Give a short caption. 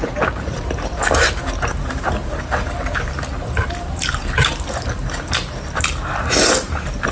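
Close-miked slurping and chewing of wide liangpi noodles in sesame sauce: wet mouth sounds with soft chewing clicks throughout, broken by several loud slurps.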